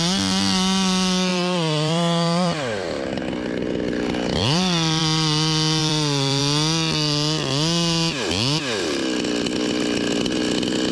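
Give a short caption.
Gasoline chainsaw blipped a few times.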